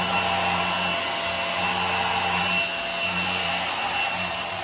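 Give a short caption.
HART Pet Glide vacuum cleaner running with a steady high motor whine.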